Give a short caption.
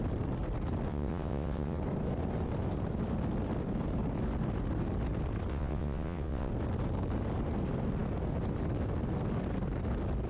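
Steady, heavy wind noise on the microphone over the outboard engine and hull of a bass boat running at full throttle, speeding up from about 50 to 76 mph.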